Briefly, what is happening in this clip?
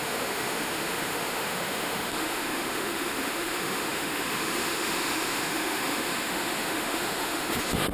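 Small forest creek rushing over rocks, a steady wash of water noise.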